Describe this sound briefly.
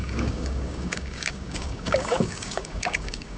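Spinning reel being cranked on a kayak: a few light clicks and knocks from the reel and rod over a low rumble.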